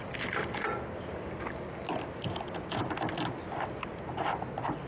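Scattered light metallic clicks and taps as hand tools and a key are handled, the key going into the truck door's newly installed lock cylinder. A steady faint high whine runs underneath.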